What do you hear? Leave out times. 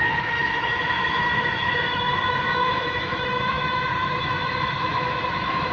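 Dubai Metro train running along the track, heard from inside the carriage: a steady rushing rumble with several steady high tones over it.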